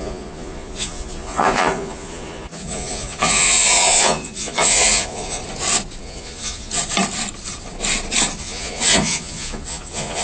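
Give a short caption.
Irregular rubbing and scraping with scattered sharp knocks, from small engine parts being handled and moved about.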